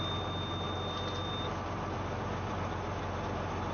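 Semi-truck diesel engine idling steadily just after a cold start, heard from inside the cab.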